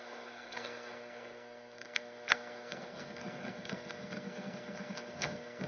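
Small screwdriver driving the side-plate screws back into a baitcasting reel: faint, scattered metal clicks and scrapes, with one sharper click about two and a half seconds in.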